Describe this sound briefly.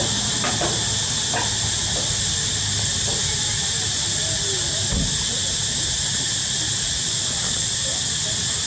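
A few sharp knocks.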